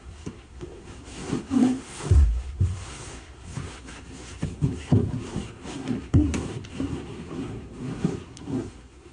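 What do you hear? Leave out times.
A cloth rag rubbing and wiping around a bathtub drain opening, with scattered soft knocks and scrapes.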